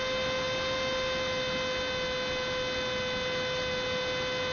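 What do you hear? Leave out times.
Brushless 2204 motor turning a Gemfan 6045 propeller on a small foam-board flying wing, heard from the wing's own onboard camera.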